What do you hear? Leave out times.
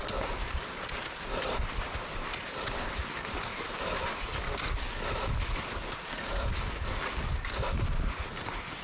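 Skis sliding and scraping over snow, a steady rushing hiss broken by irregular clicks and knocks.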